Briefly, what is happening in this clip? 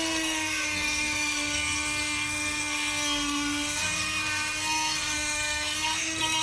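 Dremel rotary tool with a cutoff wheel cutting through a steel wire rack.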